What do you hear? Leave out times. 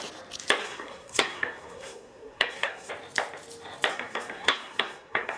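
Garlic cloves being crushed and ground with a roller on a flat grinding board.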